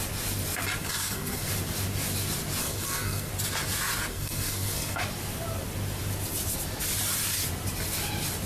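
Wooden rolling pin rolling pita dough out on a floured wooden board: soft rubbing strokes with a couple of light knocks, over a low steady hum.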